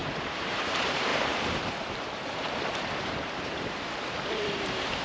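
Small ocean waves washing and breaking over rocks at the shoreline, with wind buffeting the microphone; a steady wash without clear breaks.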